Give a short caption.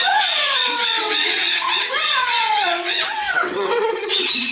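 Caged budgerigars chirping and chattering nonstop, with a sulphur-crested cockatoo's gliding squeals and squawks over the chatter.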